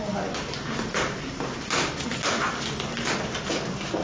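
Indistinct voices talking, with several sharp clicks through it; the loudest click comes about two seconds in and another about half a second later.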